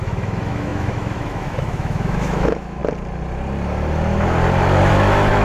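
Yamaha Mio i 125 scooter's single-cylinder four-stroke engine running under way, getting louder from about halfway as the scooter accelerates.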